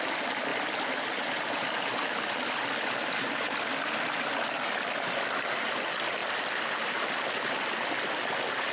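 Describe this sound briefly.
Small taiga stream flowing, a steady rush of water.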